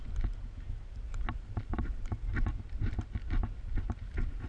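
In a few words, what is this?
footsteps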